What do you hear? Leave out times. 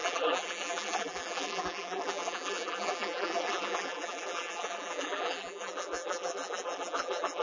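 Electric wood lathe spinning a wooden handle blank while a hand-held chisel cuts it, giving a steady scraping hiss of tool on wood over the motor.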